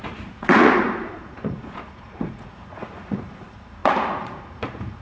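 A baseball smacks into a leather glove twice, about half a second in and again about three and a half seconds in. Each sharp pop echoes off the walls of a metal building, with a few fainter knocks from footwork between them.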